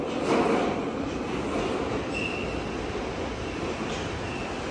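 London Underground Piccadilly line train, 1973 Stock, running in the station: a loud, steady rumble of wheels on rail, with a few faint clicks and a brief high wheel squeal about two and a half seconds in.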